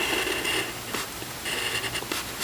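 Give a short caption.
Graphite pencil scratching on paper, drawing lines in several short strokes with brief pauses between them.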